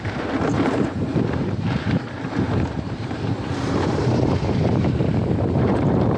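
Wind buffeting the camera microphone over the rumble of mountain bike tyres rolling fast down a dry dirt trail, with many small rattles and knocks from the bike over the rough ground.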